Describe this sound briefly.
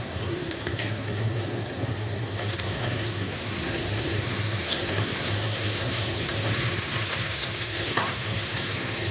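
Goat meat and browned onions frying in hot oil in a metal karahi, sizzling steadily, stirred with a slotted metal spatula that scrapes and knocks against the pan a few times.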